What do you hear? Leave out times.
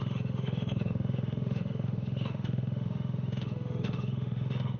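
Suzuki Satria FU 150cc single-cylinder four-stroke motorcycle engine in a homemade buggy, running under way, with many knocks and rattles from the ride.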